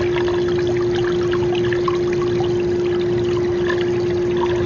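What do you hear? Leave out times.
Water trickling and lapping, under a steady unchanging hum.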